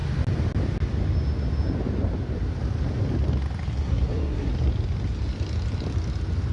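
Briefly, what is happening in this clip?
Steady low rumble of outdoor road traffic noise.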